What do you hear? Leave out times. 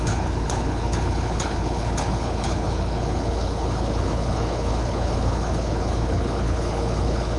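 Belt-driven wheat thresher running under load from a Massey Ferguson 260 tractor as wheat sheaves are fed into its drum, a loud steady drone.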